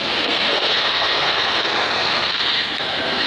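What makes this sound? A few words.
surf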